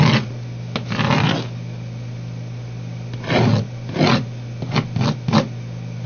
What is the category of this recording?
Sound effects > Human sounds and actions